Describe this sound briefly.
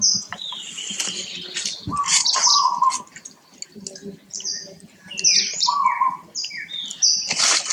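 Birds chirping.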